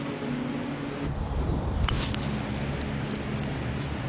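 A golf wedge striking the ball on a chip shot: one sharp click about two seconds in, over a faint steady low hum.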